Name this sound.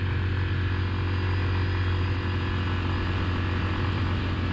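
ATV engine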